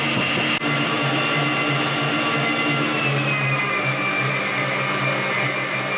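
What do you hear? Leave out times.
Electric stand mixer running at speed, whisking sponge-cake batter, with a steady motor whine.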